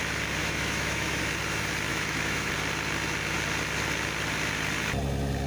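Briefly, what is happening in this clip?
Tractor-driven wheat thresher running steadily: a constant engine hum under a steady hiss of the threshing drum and blower.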